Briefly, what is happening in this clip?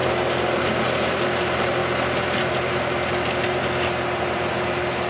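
John Deere 5055D tractor's three-cylinder diesel engine running steadily under load while driving a rotary tiller through the soil.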